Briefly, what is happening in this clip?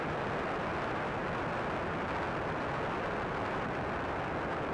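Steady, loud rushing noise of wind and a paramotor's engine in flight, picked up by a small camera's microphone, unchanging throughout.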